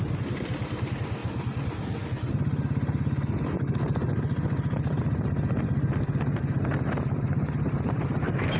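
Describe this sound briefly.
Motorcycle engine running while riding, with a fast, even exhaust pulse.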